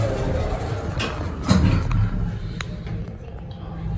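Otis Series 2 elevator car travelling down: a low steady hum in the cab with a few light clicks and a thump about two seconds in.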